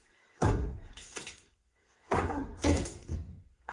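Sledgehammer striking a plastered dividing wall and breaking it up. There is a sharp blow about half a second in and more blows in the second half, each followed by a short crumble of breaking material.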